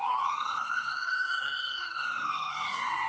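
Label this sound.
ambulance siren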